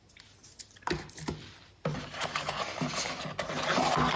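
Cardboard box insert being handled on a table: a couple of light clicks, then continuous scraping and rustling with small knocks that grows louder toward the end.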